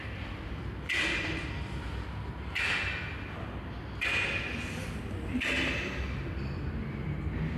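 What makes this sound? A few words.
martial arts uniform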